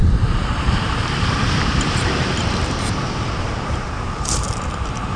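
Wind buffeting the microphone in a low rumble that eases after about the first second, over a steady hiss. A few faint small clicks come from hands working a line clip on the fishing reel.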